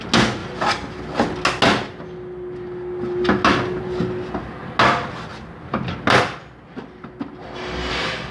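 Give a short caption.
Clicks and knocks from a desktop PC case being handled, scattered throughout.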